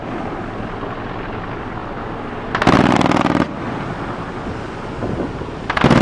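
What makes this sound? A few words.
helicopter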